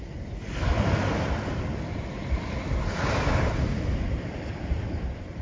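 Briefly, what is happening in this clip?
Small Mediterranean waves breaking and washing up a sandy beach.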